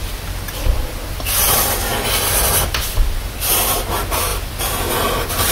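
Sharpie felt-tip marker drawing on paper: several short scratchy strokes as a shoe is outlined and coloured in, with a light tap about three seconds in.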